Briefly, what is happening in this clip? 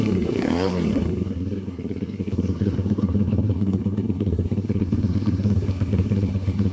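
A brand-new WPB Beast 190 pit bike's 190cc single-cylinder four-stroke engine running just after its first start from cold.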